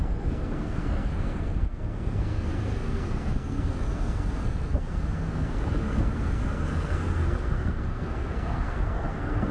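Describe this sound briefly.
Steady downtown traffic rumble.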